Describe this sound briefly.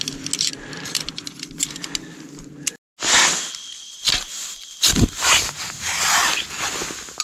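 Light metallic jingling and clinking with scrapes and crunching, in short separate strokes.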